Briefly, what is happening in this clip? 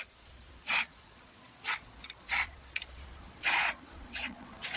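Aerosol spray-paint can spraying in many short hissing bursts, with a few longer sprays, as camouflage spots are dabbed onto a canteen.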